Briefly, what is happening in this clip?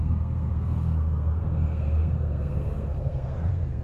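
Car engine running at low, steady revs: a continuous low drone with no revving.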